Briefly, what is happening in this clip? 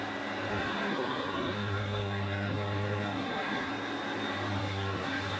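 Hoover upright vacuum cleaner running steadily on carpet, a loud motor whine and rush of air with a low hum that swells and dips as it is worked over the floor.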